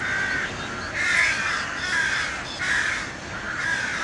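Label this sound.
crow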